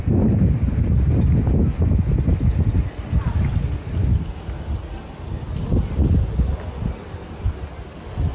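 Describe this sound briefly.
Wind buffeting the phone's microphone in gusts.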